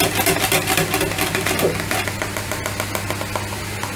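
Wire whisk beating batter in a plastic mixing bowl: rapid, irregular clicking of the wires against the bowl, busiest in the first half and thinning out toward the end.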